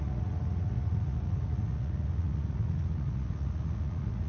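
Dump truck engine running steadily, a low rumble.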